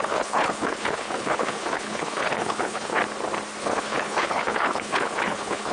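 1985 Sea Sprite Continental Mark II motorboat running at speed, with a steady engine hum under heavy, gusty wind buffeting on the microphone and water rushing along the hull.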